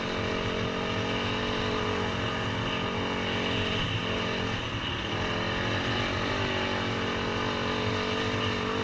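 Dirt bike engine running steadily while riding along a dirt trail, with a short dip in engine speed about halfway through before it picks back up.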